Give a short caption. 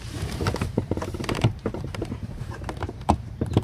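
Irregular taps, clicks and knocks of objects being handled.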